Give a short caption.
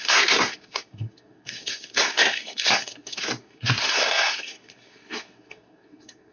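Plastic wrappers of Panini Prizm basketball retail card packs being ripped open one after another.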